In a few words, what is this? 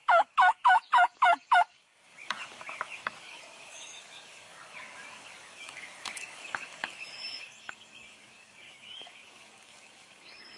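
turkey call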